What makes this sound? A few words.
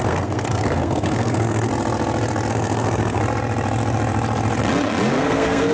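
race car engine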